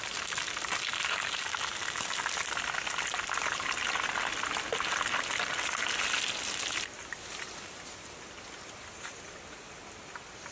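Hot frying oil sizzling and crackling with many small pops, with one brief sharp tick about five seconds in; the sizzle cuts off suddenly about seven seconds in, leaving a quieter steady hiss.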